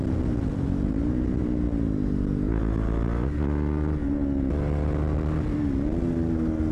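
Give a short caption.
Motorcycle engine heard from the rider's own bike, its pitch climbing and dropping several times as the throttle is opened and eased off along a winding road.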